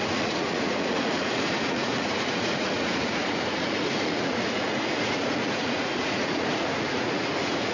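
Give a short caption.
Intermodal freight train's double-stack container cars and trailer-carrying flatcars rolling past close by: a loud, steady rolling noise of steel wheels on rail.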